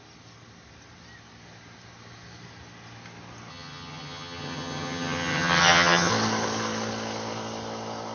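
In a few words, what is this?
vehicle engine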